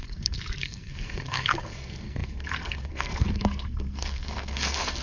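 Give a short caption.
Water sloshing and splashing in irregular bursts as a carp is released by hand into the river.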